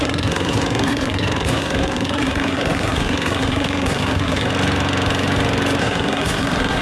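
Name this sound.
lawn mower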